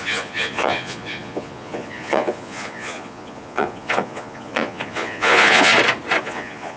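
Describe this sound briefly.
Hands fitting a corrugated plastic intake hose, blue adaptor and hose clamp.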